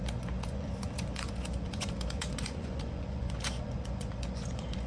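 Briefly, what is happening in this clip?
Clear plastic bag crinkling and crackling as hands work a round bar of soap into it, in many small irregular rustles. A steady low hum runs underneath.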